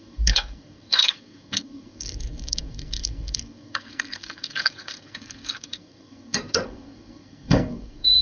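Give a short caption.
Sharp clicks and taps of cosmetic cases being opened and handled by gloved hands.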